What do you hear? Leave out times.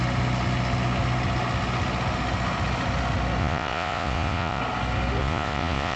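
Deutz D50S tractor's air-cooled diesel engine running hard as it pulls a brake sled along a dirt track.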